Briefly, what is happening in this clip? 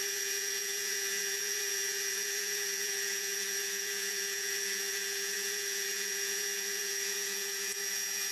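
Milling machine running with a steady whine as a 2 mm end mill cuts a screwdriver slot in the head of a small screw.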